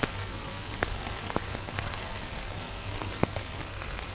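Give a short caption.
Steady hiss sprinkled with irregular crackles and pops, an added old-film surface-noise effect.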